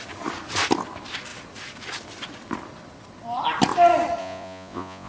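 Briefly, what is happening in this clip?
Tennis rally on clay.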